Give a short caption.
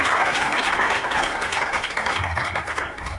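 An audience applauding.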